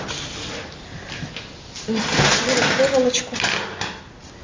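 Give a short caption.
Work-table handling noises as pliers are picked up and used.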